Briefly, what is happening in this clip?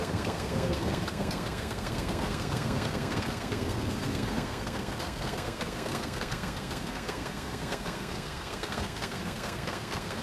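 Rain falling steadily in a thunderstorm.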